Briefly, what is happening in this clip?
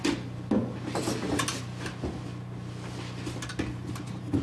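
Irregular clicks, clinks and knocks of a firefighter's bailout gear being handled: rope, metal hook and fittings, and heavy turnout gear scraping through a window opening.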